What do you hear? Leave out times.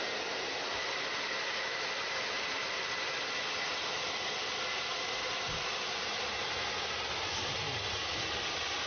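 A powerful hair dryer blowing hot air steadily, with a faint whine. It is heating the starter motor's housing to free a seized, rusted screw.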